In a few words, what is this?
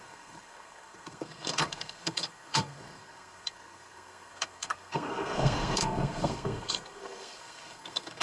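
car engine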